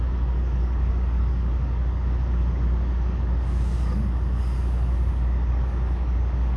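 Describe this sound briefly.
Steady low rumble of an idling diesel truck engine.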